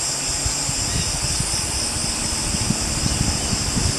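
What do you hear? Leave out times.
Steady high-pitched rainforest insect chorus.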